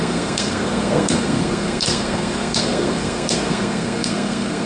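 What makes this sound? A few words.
spoon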